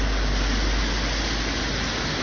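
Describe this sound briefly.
Hot spring water rushing steadily down a steaming rock cascade.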